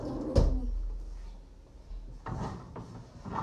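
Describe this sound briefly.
Oven door clunking open.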